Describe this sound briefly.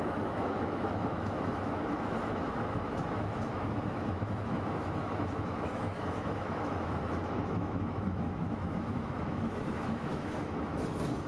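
Düwag TW6000 tram running at steady speed, heard from inside the car: a continuous, even running noise with no breaks.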